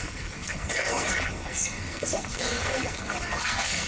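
Pond water splashing and trickling around a person moving in chest-deep water, in a few short splashes about a second apart.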